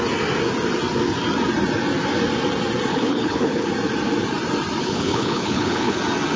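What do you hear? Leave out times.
Gas torch flame burning against a steel pipe flange to preheat it before welding: a steady rushing noise with no breaks.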